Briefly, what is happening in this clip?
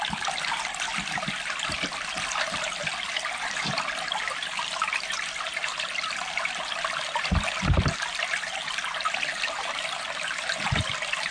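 Stream water trickling steadily, with scattered knocks and clunks of flat stones being set on a dry-stone wall.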